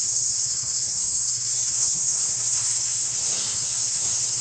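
A steady, high-pitched insect drone with a low, fast-pulsing engine hum beneath it, as of a motor idling.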